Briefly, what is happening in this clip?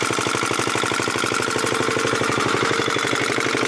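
Rebuilt antique Yanmar diesel engine running steadily with an even, rapid diesel knock. It is running smoothly on its rebuilt cylinder head.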